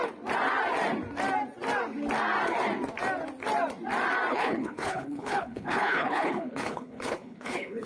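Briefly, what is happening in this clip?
A large crowd murmuring.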